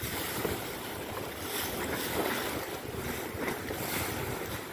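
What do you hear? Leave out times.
Wind buffeting the microphone over the rush of water along the hull of a small wooden sailing raft (a jangada) under way in choppy sea, with repeated surges of splashing as the bow breaks through the waves.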